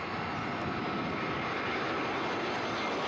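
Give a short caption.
Airbus A330's jet engines running at taxi power.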